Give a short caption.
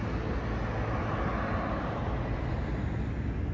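City road traffic.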